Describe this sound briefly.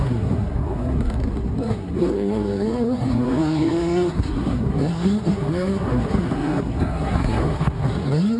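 Dirt bike engine revving hard under the rider, its pitch climbing and dropping again and again as the throttle opens and the gears change, with wind noise on the microphone.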